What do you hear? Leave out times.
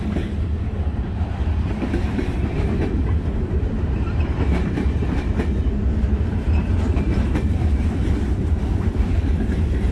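Freight train rolling past, a steady loud rumble with the clickety-clack of freight car wheels over rail joints and some wheel squeal.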